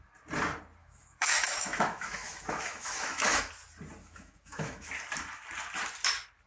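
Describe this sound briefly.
Cardboard television box being cut and opened by hand: irregular rustling, scraping and knocking of cardboard and packing.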